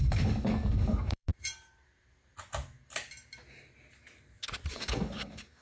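Air from a Kichler Sterling Manor 52-inch ceiling fan buffeting the microphone held close under its spinning blades, mixed with clicks and rattles of handling. The sound cuts out briefly about one and a half seconds in, then returns in a few smaller clicks and a second gusty patch near the end.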